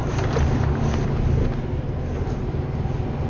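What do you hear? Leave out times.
Mercedes Antos 1824 lorry's six-cylinder diesel engine running steadily, heard from inside the cab.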